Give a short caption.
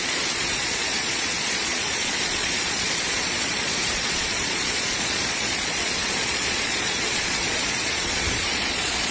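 Waterfall: falling water making a steady, loud rush of spray and splash, unbroken throughout.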